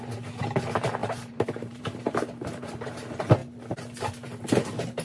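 Cardboard packaging and the plastic-wrapped machine being handled and lifted out of the box: irregular rustling, scraping and light knocks, over a faint steady hum.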